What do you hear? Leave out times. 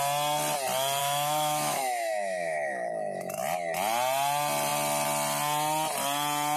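Two-stroke chainsaw ripping a log lengthwise, running near full throttle. Its engine pitch sags under load and climbs back again and again as the chain bites and eases in the cut.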